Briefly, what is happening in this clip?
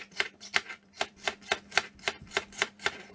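Chef's knife chopping celery on a plastic cutting board.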